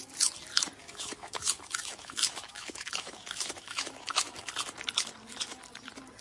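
A Samoyed chewing crunchy food, a quick irregular run of crisp crunches that thins out near the end.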